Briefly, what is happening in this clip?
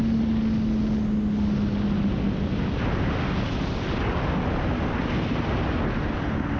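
Motorcycle engine idling steadily.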